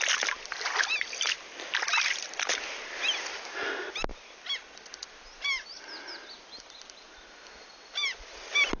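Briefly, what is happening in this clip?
Birds calling repeatedly with short, arched, honking calls, over quiet outdoor background.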